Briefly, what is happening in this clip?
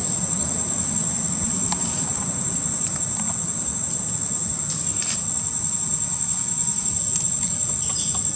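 Steady, high-pitched drone of insects, unbroken throughout.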